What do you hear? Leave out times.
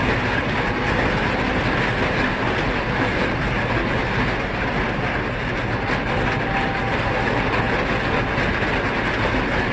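Heavy rain falling on a flooded street: a steady, even hiss of rain on standing water.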